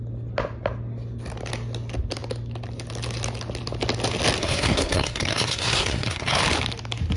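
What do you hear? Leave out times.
Handling noises from sculpting polymer clay at a work table: scattered taps and scrapes of tools and hands.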